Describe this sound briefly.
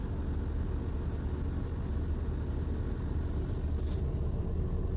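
Mercedes Actros MP4 truck's diesel engine idling with a steady low rumble, heard inside the cab.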